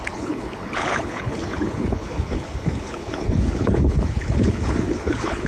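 Swimming-pool water sloshing and lapping around a swimmer moving upright in the water, with a few stronger splashes around three and a half seconds in.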